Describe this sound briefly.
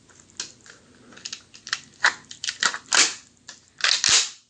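Hard plastic Lego bricks clicking and clacking as the mechanism of a Lego AR-15 replica is worked by hand, including the magazine being pulled out. A rapid run of sharp clicks.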